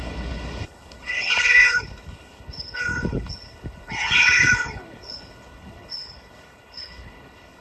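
Tabby cat meowing three times: two drawn-out meows with a short one between them. Before the calls, a steady low rumble cuts off abruptly.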